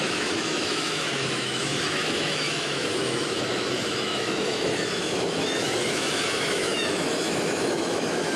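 Formula Offroad hillclimb car's engine running loud at high revs. Its pitch rises and falls several times, with one long rise and fall a little past the middle.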